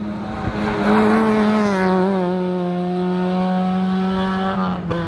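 Citroën Saxo Racing Start 1600's four-cylinder engine running hard at high revs as the race car climbs past, loudest with a brief hiss of tyre noise about a second in. The engine pitch dips around two seconds in and steps down again about five seconds in.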